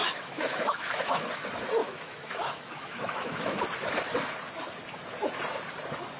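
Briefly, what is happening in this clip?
Irregular splashing in a shallow stream as a person lunges and gropes through the water with her hands, chasing fish.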